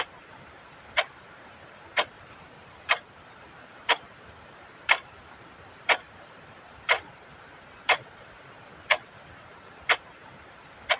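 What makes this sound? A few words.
clock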